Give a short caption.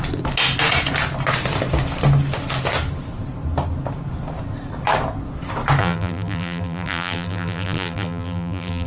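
Hands unwrapping a sealed trading-card box: crackling and tearing of plastic shrink wrap with irregular clicks and taps of the cardboard box and lid being handled.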